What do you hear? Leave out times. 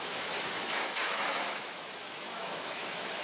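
Steady rush of running water, with a few faint knocks of handling on the board.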